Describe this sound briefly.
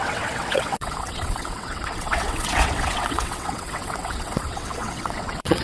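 Shallow stream water trickling over stones.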